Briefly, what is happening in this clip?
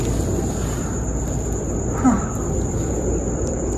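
Crickets chirping in one steady high trill, over a low outdoor hum.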